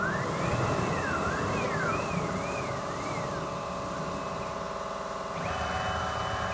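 NEMA 34 stepper motors of a large homebuilt CNC gantry mill whining through several quick axis moves. On each move the pitch rises as the motors speed up, holds, then falls as they slow. Another longer move comes near the end, all over a steady machine hum.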